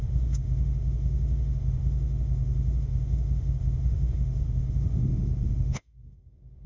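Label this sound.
rifle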